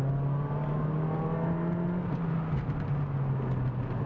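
Ford Focus ZX3's four-cylinder engine pulling under acceleration, heard from inside the cabin over road noise; its note climbs slowly, then drops a little under three seconds in and holds steady.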